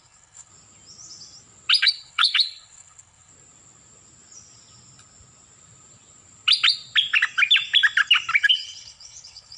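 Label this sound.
bulbul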